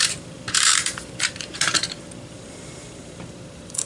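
Tape runner drawn across paper in two short scratchy strokes, followed by a few light clicks and taps of paper and trim being handled.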